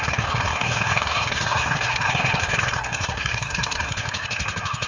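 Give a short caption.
Dompeng diesel engine driving a floating sand-suction pump, running steadily under load.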